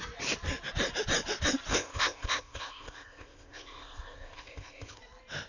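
Laughter at a joke: a run of quick ha-ha pulses for the first two to three seconds, dying down to faint voices.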